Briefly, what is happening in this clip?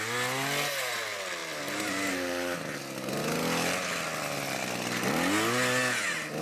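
Gas-powered post-hole auger's small engine revving up and falling back over and over as it bores into the ground.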